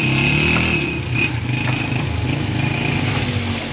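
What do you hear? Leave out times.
Motorcycle engine running under way.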